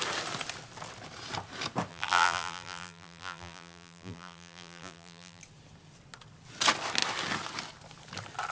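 Clear plastic bag of dry dog kibble crinkling as it is handled in bursts, with a few small clicks of kibble dropping into a collapsible silicone bowl.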